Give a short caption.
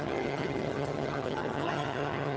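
A crowd of spectators chattering and calling out in a large covered sports hall during a futsal match.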